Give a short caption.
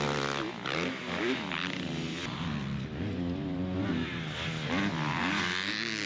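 Four-stroke motocross bike engines revving hard, their pitch climbing and dropping again and again as the throttle opens and the gears change.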